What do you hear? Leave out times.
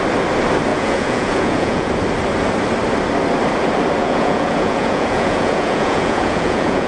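Tornado winds and rain.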